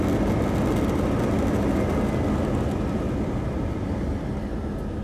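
Passenger plane rolling fast along the runway, heard from inside the cabin: a loud, dense rumble of engines and wheels with a faint high whine, slowly getting quieter.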